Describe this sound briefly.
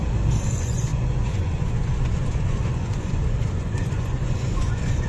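Off-road vehicle's engine and drivetrain running steadily, heard from inside the cabin while driving on a snow-covered track: a continuous low rumble, with a few faint ticks.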